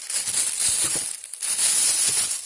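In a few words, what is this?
plastic bag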